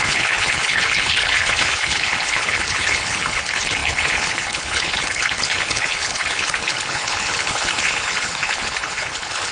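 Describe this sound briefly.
Whole pompano pan-frying in shallow oil: the oil sizzles steadily around the fish with many fine crackling pops.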